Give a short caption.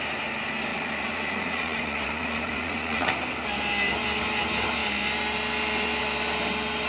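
JCB crawler excavator's diesel engine running steadily under working load.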